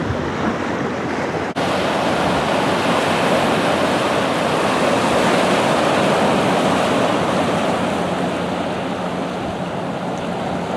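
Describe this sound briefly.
Ocean surf breaking and washing in among rocks and seaweed, swelling and easing as each wave comes in and drains back.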